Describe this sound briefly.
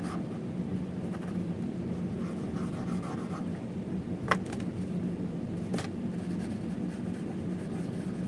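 Pencil sketching on paper: light scratchy strokes.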